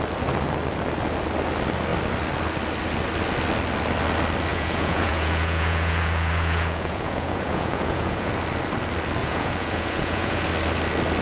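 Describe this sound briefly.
Paramotor engine and propeller running steadily in flight, with wind rushing over the microphone.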